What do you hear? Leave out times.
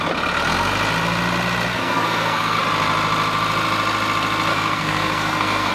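Caterpillar D3B crawler dozer's four-cylinder diesel engine running steadily, with a whine above the engine note.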